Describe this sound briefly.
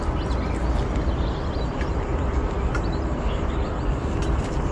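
Steady outdoor background by a pond: a constant low rumble and hiss with a faint steady hum under it, and scattered faint high chirps and ticks.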